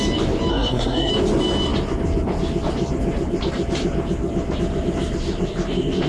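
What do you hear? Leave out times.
Low steady rumble and hum inside a British Rail Class 315 electric train, standing or barely moving.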